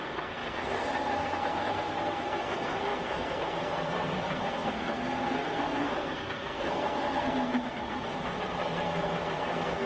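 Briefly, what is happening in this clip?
Bridgeport EZ Path CNC flat-bed lathe running, with a steady hiss.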